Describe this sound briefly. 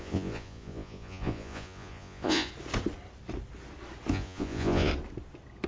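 Scattered clicks, knocks and scraping as a Phillips screwdriver drives the side-panel screw back into a Dell XPS 8300 desktop case.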